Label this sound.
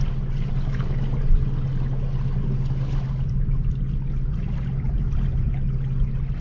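boat engine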